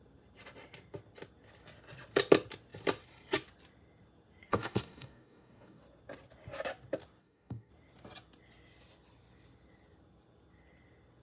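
A new salt canister being opened by hand: a string of sharp clicks, taps and scrapes as the pour spout is worked open, loudest about two and a half to three and a half seconds in, followed by a short hiss near the end.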